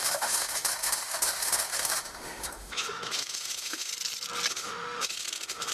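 A handful of quarter-inch steel nuts rattling and clinking inside a capped steel motorcycle-ATV fuel tank as it is shaken by hand, a dense continuous metallic rattle. The nuts are being tumbled with degreaser to knock loose the scaly rust inside the tank.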